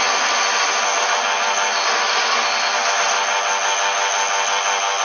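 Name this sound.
drill press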